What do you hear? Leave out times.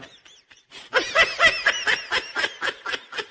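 Laughter in quick rhythmic bursts.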